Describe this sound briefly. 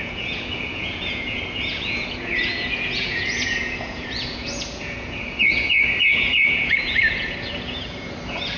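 Birds chirping and trilling, with about four louder bursts of rapid chirping and softer calls between them, over a faint steady low hum.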